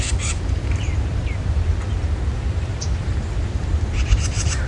Soundscapes > Nature
Mill St bird trashing 11/04/2024
Bird in the neighborhood
birds, trashing, bird, nature, field-recording